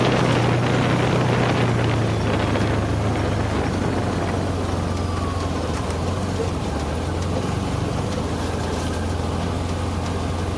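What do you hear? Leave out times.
UTV engine running steadily as the machine drives along a dirt trail.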